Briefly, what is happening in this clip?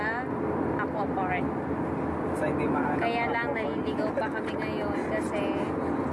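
Steady road and engine noise inside a car cruising on a highway, with people's voices talking over it now and then.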